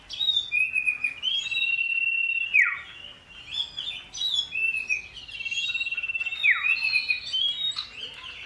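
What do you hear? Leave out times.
Common iora (cipoh) singing.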